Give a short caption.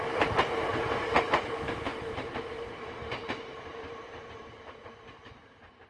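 Ueda Electric Railway Bessho Line electric train running past and away.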